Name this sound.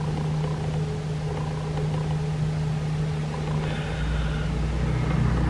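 hum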